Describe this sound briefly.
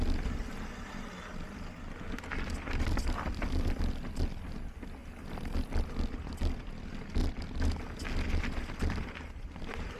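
Mountain bike riding over dirt singletrack: a steady low rumble of tyres and frame on the trail, with frequent irregular knocks and rattles as the bike runs over roots and rocks.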